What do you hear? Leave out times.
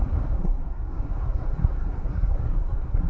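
Car driving at road speed, heard from inside the cabin.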